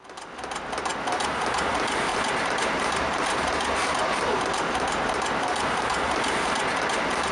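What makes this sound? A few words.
clock motor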